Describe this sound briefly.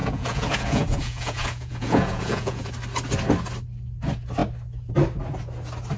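Packaging rustling as cardboard boxes and snack packets are handled, with scattered sharp knocks and clacks as items are set into clear plastic bins on wire shelving. A steady low hum runs underneath.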